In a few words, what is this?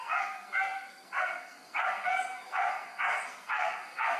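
dog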